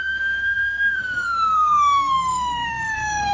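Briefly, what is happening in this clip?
Fire truck siren wailing.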